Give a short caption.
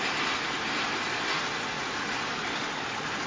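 Ten-head, nine-needle Butterfly multi-head embroidery machine stitching at about 750 stitches a minute.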